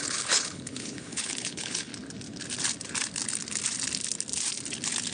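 Plastic food packaging crinkling and crackling in an irregular run of sharp rustles as it is handled.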